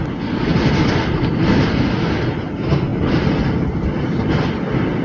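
Strong wind blowing, a loud rushing rumble that swells and eases in gusts and cuts off abruptly at the end.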